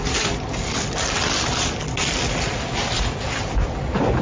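Plastic bag of frozen crinkle-cut fries rustling and crinkling as the fries are shaken out into an air fryer basket, for about the first two seconds. After that it goes quieter, with a couple of soft low thumps near the end.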